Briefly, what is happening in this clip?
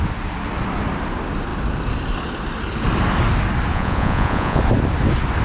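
Road traffic: cars passing on the road.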